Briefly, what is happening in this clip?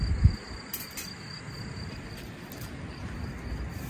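Insects chirping steadily in a continuous high-pitched pulsing trill, with soft low thumps and rustles underneath.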